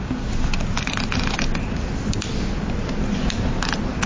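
Subway platform ambience: a steady low rumble with a few scattered sharp clicks and taps.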